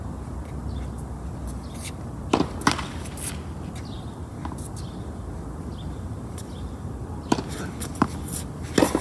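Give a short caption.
Tennis balls being struck by rackets and bouncing on a hard court.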